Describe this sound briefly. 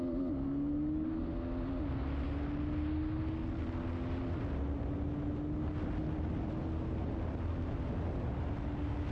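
Bajaj Pulsar NS200's single-cylinder engine at full throttle, climbing through the gears.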